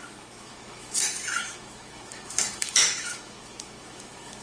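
Kitchen knife cutting broccoli on a countertop: several short cutting strokes spread over a few seconds, two of them close together about two and a half seconds in.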